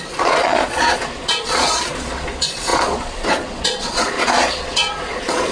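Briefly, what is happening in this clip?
Slotted metal spatula stirring and scraping through thick chicken curry in a stone-coated nonstick pot, in irregular strokes with light clicks of metal on the pot, the curry sizzling underneath.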